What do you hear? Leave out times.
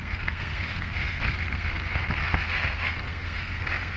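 Yamaha FJR1300's inline-four engine running under way.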